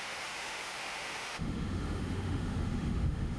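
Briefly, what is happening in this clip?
Steady heavy rain falling, an even hiss.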